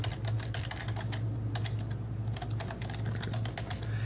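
Computer keyboard being typed on: a quick, irregular run of key clicks as a line of text is entered, over a steady low electrical hum.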